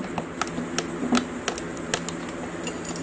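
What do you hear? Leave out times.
Light metallic clinks and taps of pushrods and valve-gear parts being lifted out of a classic Mini A-series cylinder head and handled.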